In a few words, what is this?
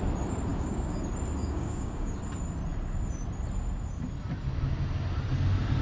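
logging truck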